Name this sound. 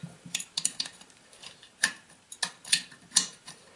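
wrench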